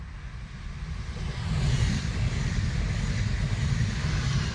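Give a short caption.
Siemens Desiro passenger multiple unit passing close by.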